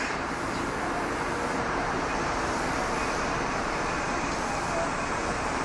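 Steady interior running noise of a subway train: an even rumble and hiss of wheels, track and car, with no announcement.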